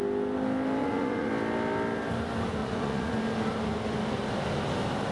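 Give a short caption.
McLaren MP4-12C's twin-turbo V8 heard from inside the cabin while driving on a wet track, its pitch rising and falling with throttle and gear changes.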